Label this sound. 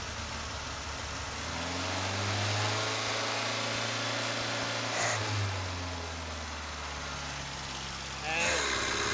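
car engine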